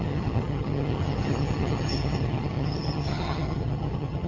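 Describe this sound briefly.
Hiroden streetcar no. 713 pulling in and coming to a stop, with steady low running noise and its steel wheels squealing briefly on the rails a few times.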